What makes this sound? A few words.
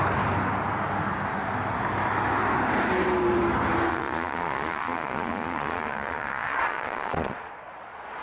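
traffic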